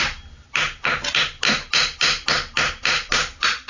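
Hammer tapping on the side cover of a Kawasaki Zephyr 550 engine: a rapid, even series of sharp knocks, about three to four a second, after a short pause near the start.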